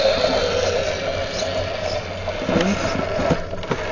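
Electric drive motor and gearbox of an RC scale trial truck whining steadily as it crawls over rocks, fading about three seconds in.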